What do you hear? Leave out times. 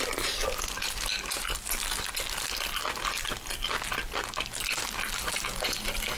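Close-miked eating of braised pork: wet chewing and lip smacks with a dense run of small sticky clicks, and plastic gloves crinkling as the meat is pulled apart.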